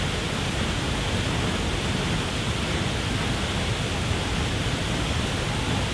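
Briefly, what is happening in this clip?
Waterfall pouring steadily: a constant, unchanging rush of falling water.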